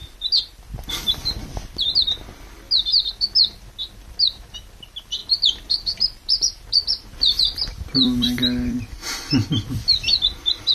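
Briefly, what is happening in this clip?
Baby chicks in a brooder peeping: a steady stream of short, high chirps, several birds at once.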